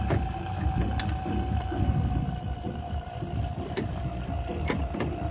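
A vacuum pump runs steadily, evacuating the car's air-conditioning system through the gauge manifold's yellow hose, with a steady whine over a low rumble and a few light clicks.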